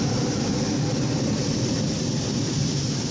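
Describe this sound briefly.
Hot-air balloon's propane burner firing.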